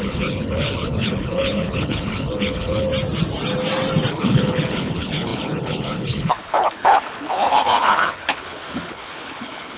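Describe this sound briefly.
Insects singing in a steady, high-pitched drone, with a soft low note repeated several times in two runs.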